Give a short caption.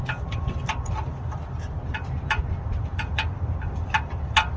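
Scattered, irregular sharp metallic clicks and taps of tools and parts being handled as the oil pickup tube is worked into place under a GM 5.3 V8, over a steady low rumble.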